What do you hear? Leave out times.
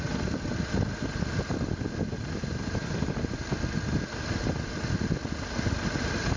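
Motorcycle engine running at low speed on a rough dirt track, with frequent irregular knocks and rattles from the bumps.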